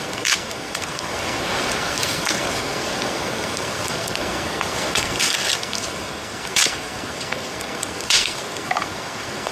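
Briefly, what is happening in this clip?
Wood campfire crackling, with irregular sharp pops, some of them loud, over a soft steady hiss.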